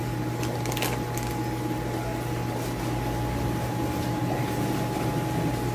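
Steady mechanical hum with a thin high tone, from the aquarium air pumps and filters running in a fish-store tank room, with a few brief rustles of plastic bag and packing near a second in.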